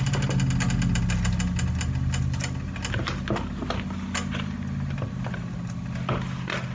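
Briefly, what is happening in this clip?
Scattered light clicks and taps as handfuls of shredded rotisserie chicken are dropped from a plastic bowl into a pot of broth.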